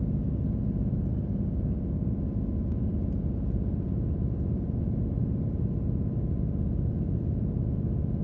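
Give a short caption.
Steady low rumble of a vehicle in motion heard from inside its cabin.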